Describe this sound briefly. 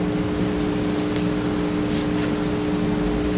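Steady room background of hiss with a low electrical hum.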